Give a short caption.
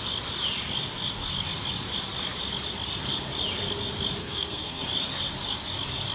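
Woodland insect chorus: a steady high buzz and a lower, rapidly pulsing trill.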